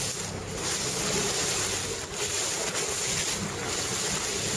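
Water rushing and splashing at the bow of a moving boat, with wind buffeting the microphone and a steady low engine hum underneath.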